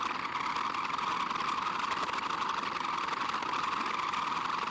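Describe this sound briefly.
Radio-controlled car's motor running steadily as the car drives on asphalt, heard from a camera mounted on the car: a loud, steady whine over rough road noise from the small tyres.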